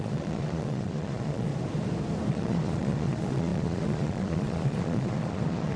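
A large stadium crowd cheering in one loud, steady roar as the Olympic cauldron flame is lit.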